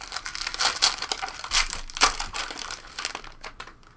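Foil trading-card pack being torn open and crinkled by hand: a dense run of irregular crackles that thins out near the end.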